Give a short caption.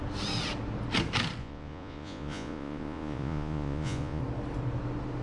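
Cordless drill with a 10 mm socket running in two stretches to tighten the nuts on a Volkswagen Jetta's trunk-mounted tail lamp, with a few sharp clicks and knocks in between.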